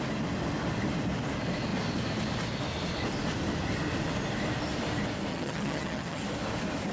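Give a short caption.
Trailer-on-flatcar intermodal freight train rolling past close by: a steady, unbroken rumble of steel wheels on rail as the cars go by.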